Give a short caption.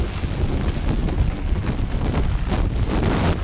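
Wind rushing over the microphone of a motorcycle-mounted camera while the bike rides along at road speed.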